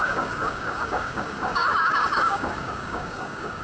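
A person's high-pitched, wavering laugh about two seconds in, with softer giggles around it.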